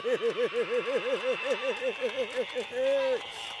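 A voice warbling in quick, even pulses, about seven a second, then holding one steady note briefly near the end.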